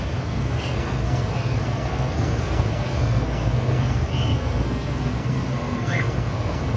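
A steady low rumble with a few short, faint budgerigar chirps over it.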